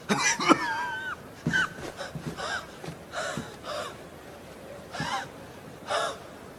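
A hurt man's strained gasps and groaning breaths. The loudest comes about half a second in, and shorter ones follow about once a second over a quiet background.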